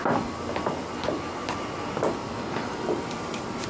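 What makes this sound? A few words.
footsteps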